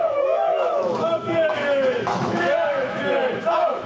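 Several spectators shouting and cheering at once in long, drawn-out cries, the voices overlapping.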